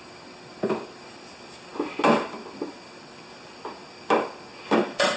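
Hard plastic and metal parts of a snow thrower knocking and clicking as they are handled and fitted by hand: about six separate knocks, the loudest a little past two seconds in, and a quick cluster near the end.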